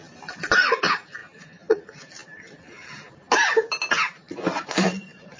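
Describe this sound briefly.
A woman coughing several times, in separate fits, from the burn of chili-hot food (siling labuyo).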